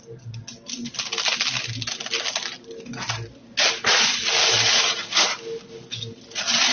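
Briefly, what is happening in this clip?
Plastic snack-packet wrapper crinkling and tearing in irregular bursts, as packets of dry instant noodles are crushed and torn open.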